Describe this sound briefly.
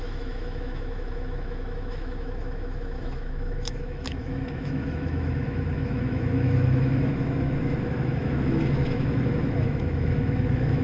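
A Mercedes-Benz Citaro city bus's diesel engine idling while the bus stands still.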